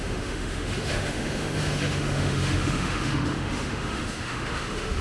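Steady rain falling on a street, with a low engine hum that swells and fades about one and a half seconds in.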